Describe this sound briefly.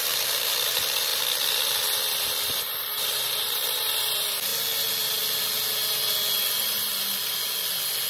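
Angle grinder with an abrasive disc grinding through a steel motorcycle sprocket clamped in a vise, a steady high-pitched grinding hiss over the motor's whine. The motor's pitch sags and recovers as the disc bites and eases off, with a few brief dips in loudness.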